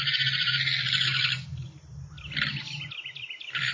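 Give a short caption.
Alpaca calls.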